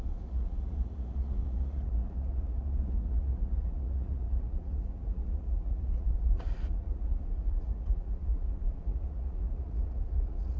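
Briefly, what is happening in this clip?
Steady low rumble of a car driving along a city street, road and engine noise heard from inside the car.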